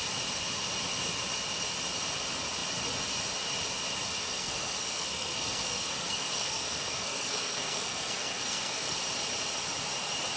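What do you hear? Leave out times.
Steady high-pitched jet turbine whine with fixed tones.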